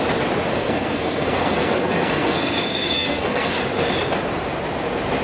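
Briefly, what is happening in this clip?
Freight train of Union Pacific autorack cars rolling steadily past, steel wheels rumbling and clattering over the rail joints, with thin high-pitched wheel squeal coming and going several times.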